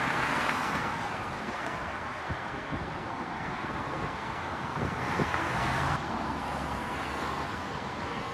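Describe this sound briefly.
Street traffic.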